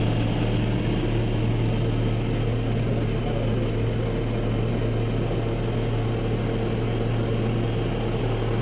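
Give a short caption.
Commercial cotton candy machine running, its motor spinning the heated spinner head with a steady low hum as sugar is spun into floss.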